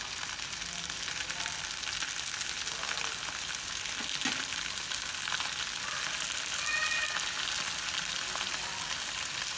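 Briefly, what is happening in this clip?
Chicken, sauce and melting butter sizzling steadily in a non-stick frying pan.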